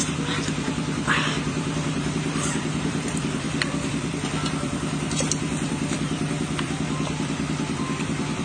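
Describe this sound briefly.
A steady, low engine-like drone that does not change, with scattered faint clicks and ticks on top.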